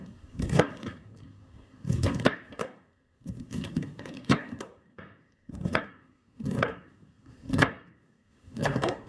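Kitchen knife chopping raw cauliflower on a plastic cutting mat: about nine crunching cuts, roughly one a second.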